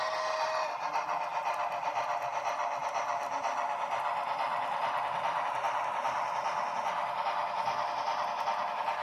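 Model streamlined steam locomotive and passenger cars running on model railroad track: a steady whirring rattle of the motor and wheels. A held tone stops about half a second in.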